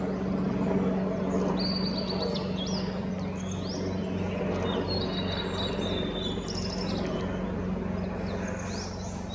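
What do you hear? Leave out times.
Male blue-and-white flycatcher singing.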